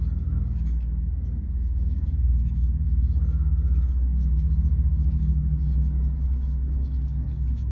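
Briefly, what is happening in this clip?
A 1.9 mm crochet hook working white yarn through stitches: soft, repeated scratching and rubbing of yarn and hook, over a low steady rumble.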